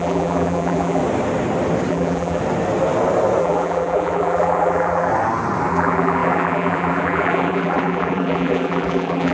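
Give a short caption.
Jet noise from USAF Thunderbirds F-16 Fighting Falcons flying a display.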